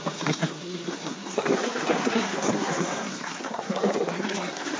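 Paddling an inflatable PVC kayak: the paddle splashes in the water, with frequent light knocks and scrapes against the boat.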